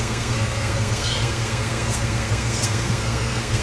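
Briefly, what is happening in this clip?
Steady low mechanical hum of a running household appliance, holding one even pitch throughout, with a few faint light ticks and taps over it.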